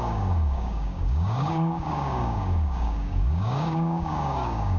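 Mercedes-AMG C43's twin-turbo V6 through an Fi Exhaust valvetronic cat-back with the valves in auto mode, revved in place. It drops back to idle at the start, then is blipped twice about two seconds apart, each rev rising, held briefly and falling back to idle.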